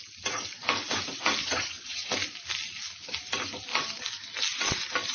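Fennel seeds and green chillies sizzling in a spoonful of hot oil in a pan while being stirred, a crackling hiss broken by many small clicks and scrapes of the spoon. The hiss swells briefly about five seconds in.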